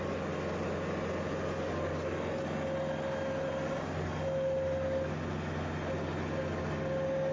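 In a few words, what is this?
skid steer loader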